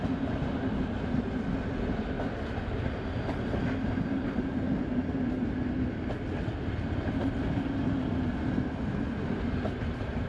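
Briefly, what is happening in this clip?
A train of vintage FS passenger coaches rolling past close by: a steady rumble of wheels on the rails with a running hum and a clickety-clack.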